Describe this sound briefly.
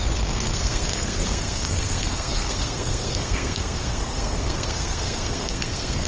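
Insect chorus, a steady high-pitched ringing, over a low wind-like rumble.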